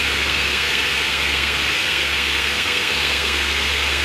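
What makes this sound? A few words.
room tone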